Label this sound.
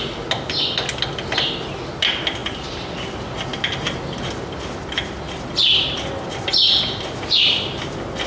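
bird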